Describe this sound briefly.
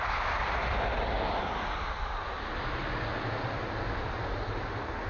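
Twin Pratt & Whitney PW150A turboprops of a Dash 8 Q400 air tanker on its landing rollout.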